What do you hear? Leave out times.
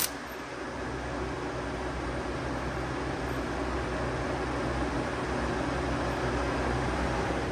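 Wire-feed (MIG) welding arc crackling and hissing in four bursts.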